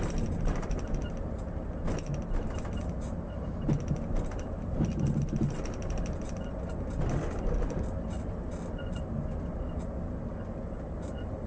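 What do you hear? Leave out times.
Scania coach's diesel engine pulling under throttle, heard from inside the driver's cab over steady road noise, with scattered clicks and rattles from the cab.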